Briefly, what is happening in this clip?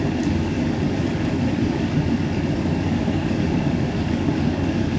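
A steady mechanical drone with several fixed tones, unchanging throughout.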